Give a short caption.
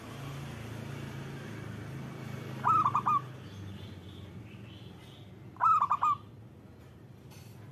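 Zebra dove (perkutut) cooing.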